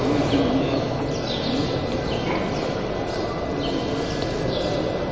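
Pause between verses of a live Quran recitation: low room noise of a seated mosque audience, with short high chirps of small birds every half second to a second.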